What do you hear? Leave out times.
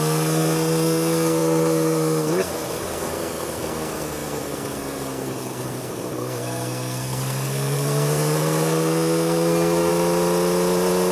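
Honda CBX1000's 1047 cc inline-six engine through a loud modified Marving exhaust, heard from on the bike.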